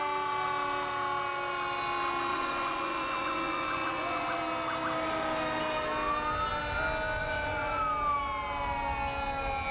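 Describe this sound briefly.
Several fire engine sirens sounding at once as the trucks pass. A long siren tone winds slowly down throughout.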